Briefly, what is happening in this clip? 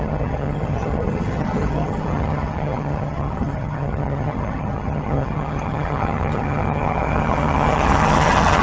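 Car driving on a road, heard from inside the cabin: steady low engine and tyre noise.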